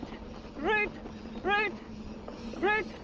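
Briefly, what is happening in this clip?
Mountain bike rolling down a dirt singletrack, with steady tyre rumble and wind on the microphone.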